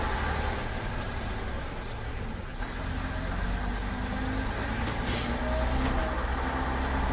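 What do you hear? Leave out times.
Leyland Titan PD3 double-decker bus's six-cylinder diesel engine running under way, heard from inside the lower saloon.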